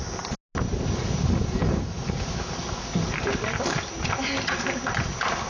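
Wind noise on the microphone. After a sudden break, horses' hooves clip-clop on concrete, the hoof strikes sharp and more frequent in the last couple of seconds.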